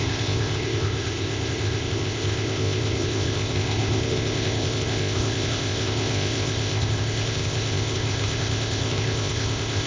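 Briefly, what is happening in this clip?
John Deere tractor diesel engine running steadily under load on a dynamometer.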